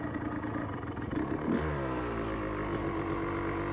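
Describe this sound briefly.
Honda CR two-stroke motocross bike engine revving up and down as it is ridden, its pitch rising and falling with each burst of throttle.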